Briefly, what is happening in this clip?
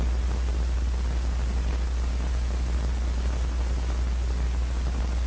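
Steady hiss with a constant low hum and nothing else: the background noise of an old film soundtrack.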